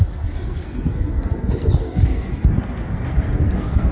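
Footsteps on cobblestone paving, irregular and uneven, over a low rumble.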